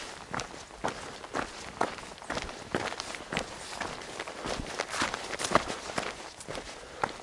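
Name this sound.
footsteps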